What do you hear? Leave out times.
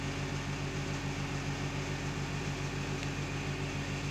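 Steady mechanical hum with a constant low drone and a hiss above it, unchanging throughout, like a motor running.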